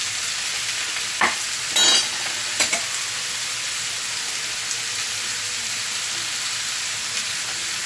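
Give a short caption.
Chicken breasts sizzling steadily in oil on a hot electric grill pan, with a few short knocks and clatters.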